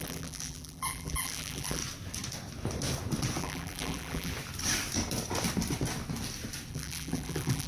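Dogs' claws clicking and scrabbling irregularly on a hardwood floor as a Labrador and a dachshund scuffle over a toy.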